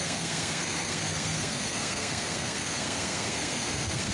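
Heavy rain pouring onto wet paving, a steady dense hiss. There are a couple of brief low thumps near the end.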